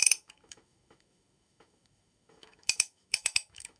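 A ratchet wrench clicking in short runs as a rocker arm adjusting nut on a V8's hydraulic-lifter valvetrain is turned down toward zero lash. There is a run of sharp clicks at the start and another about three seconds in.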